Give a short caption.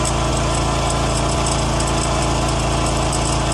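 Pressure washer running steadily under load, its wand spraying a high-pressure jet of water onto vinyl siding with a constant hiss over the machine's hum.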